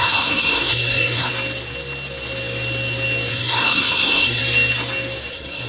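Table saw running with a steady motor hum and high whine, faintly heard, as the blade cuts twice through walnut: once right at the start and again about four seconds in.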